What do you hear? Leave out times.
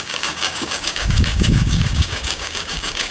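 Hand pruning saw cutting through the fibrous seed stalk of a Trachycarpus palm, in rapid, even back-and-forth strokes.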